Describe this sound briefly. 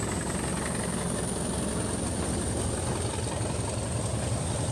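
Diesel locomotive engine running and powering up, its rumble growing louder.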